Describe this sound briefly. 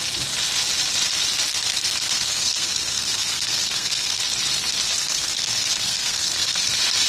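Beef steak sizzling in butter in a cast iron skillet while being spoon-basted: a faint, steady frying hiss with a few light clicks.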